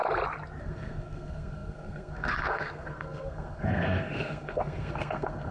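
Hooked catfish splashing at the water's surface beside a kayak: a few short, separate splashes spread across several seconds.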